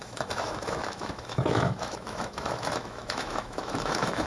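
Plastic bag of shredded cheddar cheese crinkling as it is handled, with one louder rustle about one and a half seconds in.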